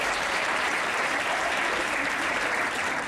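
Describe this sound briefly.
Audience applauding.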